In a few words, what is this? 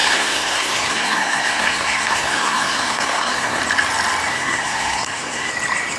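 frying food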